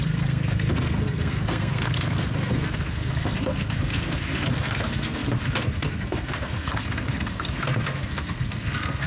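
A motor running steadily, with a run of irregular sharp knocks and clatter through the middle.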